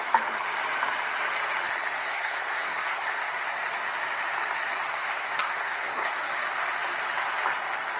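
Chicken curry simmering in a frying pan, a steady soft bubbling hiss.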